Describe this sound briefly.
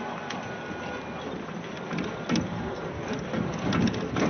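A rubber-tyred tourist road train running along a concrete viaduct, heard from aboard: a steady running noise with the carriage rattling and knocking.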